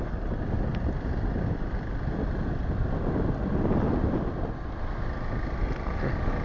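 Wind noise on the microphone over the steady running of a Hero XPulse 200's single-cylinder engine while riding, with muffled rubbing as a hand wipes raindrops off the camera lens.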